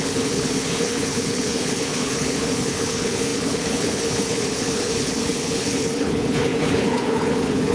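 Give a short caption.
Steady hum and hiss of an STP 900-tonne aluminium high-pressure die-casting machine at work with its automatic ladle.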